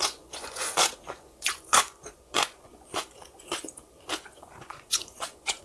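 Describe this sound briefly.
Close-miked eating sounds: a person biting and chewing crunchy food.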